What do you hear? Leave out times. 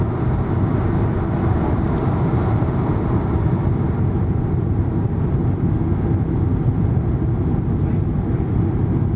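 Steady airliner cabin noise during the landing approach: a constant low rush of engines and airflow over the wing, with flaps extended, heard from inside the cabin.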